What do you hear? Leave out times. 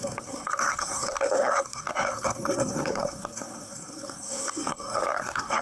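Scuba regulator breathing underwater.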